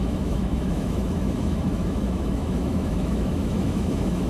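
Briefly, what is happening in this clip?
Steady road and wind noise of a car driving along a highway, heard from inside the car.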